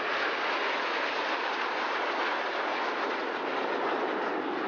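Steady jet roar from a formation of Aermacchi MB-339 PAN jet trainers with turbojet engines, flying overhead.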